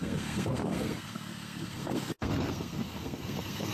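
Storm wind buffeting the microphone in irregular gusts over a steady hiss of heavy rain. The sound drops out for an instant a little past the middle.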